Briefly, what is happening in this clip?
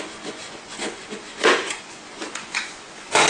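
A cardboard processor box being slit open with a utility knife and its flaps opened by hand: scattered clicks, taps and scrapes of knife and cardboard.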